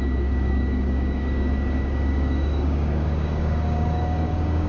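Tractor-trailer truck's diesel engine held steady at about 1,500 rpm under light throttle, heard as a steady low drone inside the cab. The raised engine speed drives the air compressor faster to build the air brake pressure.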